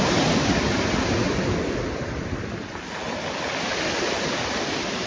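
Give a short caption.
Small waves breaking and washing up a pebbly beach.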